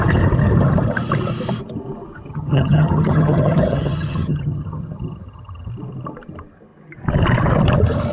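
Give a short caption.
Scuba diver breathing through a regulator underwater.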